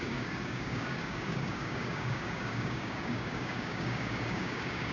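Steady rumbling of model trains running on a layout, mixed with the hubbub of a busy indoor crowd.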